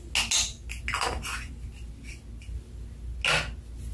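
Hard plastic eyeshadow containers clicking and tapping against a glass baking dish: a few quick taps in the first second and a half, then one sharp click about three and a half seconds in.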